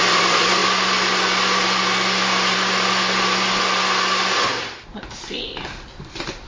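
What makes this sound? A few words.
blender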